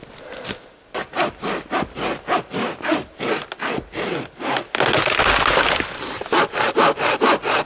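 Hand saw cutting through a piece of firewood in rhythmic back-and-forth strokes, about three a second, with a louder, faster run of strokes about four and a half seconds in and a short pause near the end.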